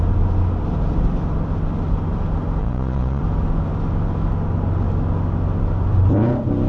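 Subaru Impreza 2.0i with an aftermarket exhaust driving along, its engine and road noise droning steadily inside the cabin. The drone drops a little about half a second in, and near the end the engine note swells and rises briefly.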